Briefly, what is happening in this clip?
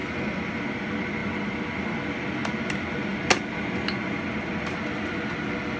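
Steady kitchen hum and hiss, with a handful of sharp metallic clinks scattered through it.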